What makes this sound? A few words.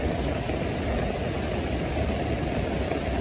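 water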